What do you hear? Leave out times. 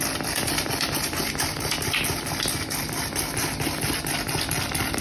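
Goat kid suckling milk from a baby-bottle nipple: faint, rhythmic sucking, with a few sharper clicks.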